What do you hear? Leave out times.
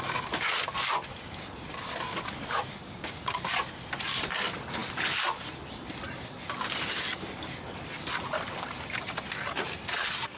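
Hand trowel scraping and spreading a trowel-on two-component waterproofing membrane across a concrete foundation wall, in a run of short, irregular strokes.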